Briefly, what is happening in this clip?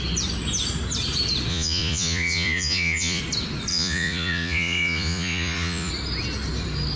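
Many small birds chirping and twittering over a low steady hum.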